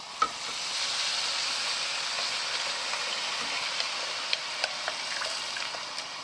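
Vegetable stock poured from a glass jug into a hot pot of frying rice and vegetables, setting off a steady hissing sizzle as the liquid hits the pan; it builds about half a second in and eases near the end. A few small clicks sound over it.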